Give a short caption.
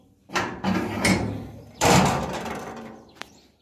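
A door being opened to go out: several knocks and rattles.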